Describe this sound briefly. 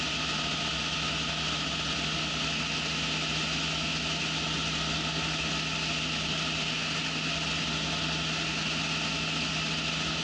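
Ultralight trike's engine and pusher propeller running steadily in flight, a constant droning hum under heavy rushing wind noise on the microphone.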